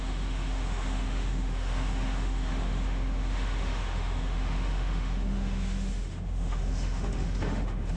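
Excavator's diesel engine running steadily under work, with a low hum and a constant tone, dipping briefly about two-thirds of the way through.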